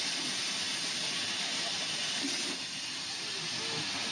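Steam hissing loudly from beneath the front end of a standing WD Austerity 2-10-0 steam locomotive; the hiss eases to a lower level a little under three seconds in.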